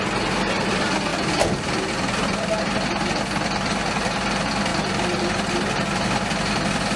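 Fire truck's diesel engine idling steadily with a constant low hum, voices of people around it mixed in. A single short knock a little over a second in.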